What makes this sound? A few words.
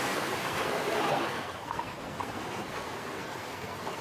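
waves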